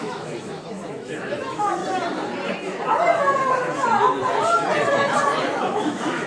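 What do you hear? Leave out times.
Several people talking at once in a large room, a murmur of overlapping conversation with no one voice clear.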